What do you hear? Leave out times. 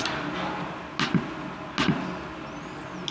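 Light clicks from a computer being operated while a web form is edited.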